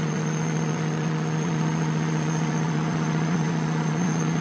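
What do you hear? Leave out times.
Steady drone of running machinery in a submarine's auxiliary machinery room: several fixed hum tones under a thin high whine, with no pauses.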